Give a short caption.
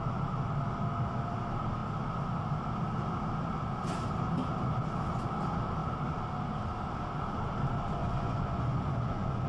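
Duewag GT8 articulated tram under way.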